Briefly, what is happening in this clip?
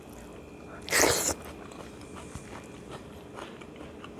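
Eating sounds from a man eating chicken curry and rice by hand: soft chewing and small clicks of hand and food.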